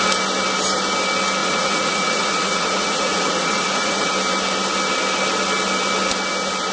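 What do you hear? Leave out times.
A woodworking machine runs with a steady high whine and hiss.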